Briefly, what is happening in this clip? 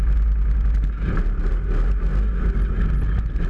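Polaris RZR XP 900 side-by-side running at speed, its engine and tyres heard from an onboard camera with heavy, continuous wind rumble on the microphone.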